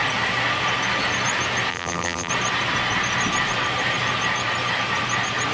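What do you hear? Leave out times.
HO-scale model train running on the layout track: a steady whir of motors and wheels on rail, with faint rapid high ticking.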